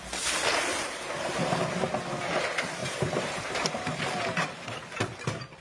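Tall palm tree falling and crashing onto a tiled house roof: a rush of fronds through the air, then a jumble of cracks and knocks as it lands, with two sharp knocks near the end.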